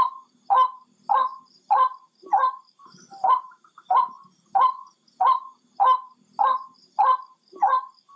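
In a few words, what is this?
waterhen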